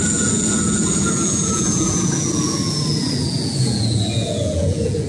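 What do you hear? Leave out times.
Paper towel rewinding line running: a motor whine rises briefly.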